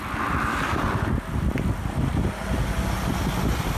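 Wind rumbling on the microphone of a moving bicycle, mixed with the hiss of road traffic that swells briefly about a second in.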